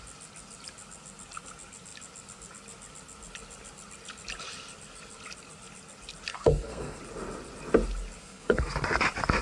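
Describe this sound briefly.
Kayak moving over calm water, with a few light paddle knocks and drips.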